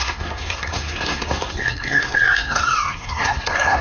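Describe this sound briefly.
A litter of Australian Shepherd puppies eating their first meal from a stainless steel feeding dish: wet lapping and smacking throughout.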